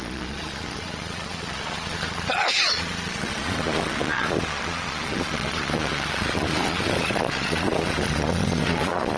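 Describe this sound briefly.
Fiat Panda 4x4's engine running at low revs as the car crawls past close by.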